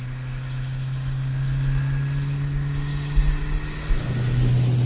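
Outboard motor of a small Boston Whaler running steadily at cruising speed under way through swells, with two low thumps of the hull about three and a half and four seconds in. Near the end a rush of wind and water noise swells up over the engine.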